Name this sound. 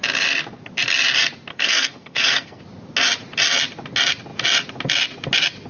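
hand scraper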